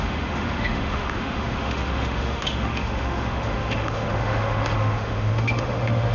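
Pickleball paddles hitting the hard plastic ball in a fast doubles rally: a string of sharp, irregular pops over a steady low rumble.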